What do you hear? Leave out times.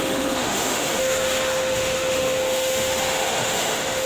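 Canister vacuum cleaner switched on: its motor whine rises quickly to a steady pitch and keeps running, with the rush of suction as the floor nozzle is pushed over carpet.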